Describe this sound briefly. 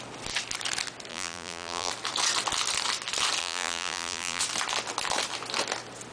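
Foil Yu-Gi-Oh booster pack crinkling and tearing as it is opened by hand.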